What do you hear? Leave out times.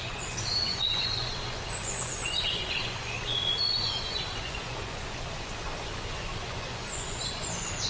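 Nature ambience: small songbirds chirping and calling on and off, in short irregular phrases, over a steady low background hush.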